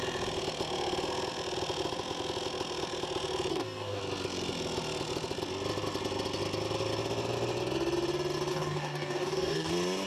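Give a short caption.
Single-cylinder two-stroke engine of a 2000 Yamaha Blaster 200 quad with a full Doma Racing exhaust, heard on board while riding.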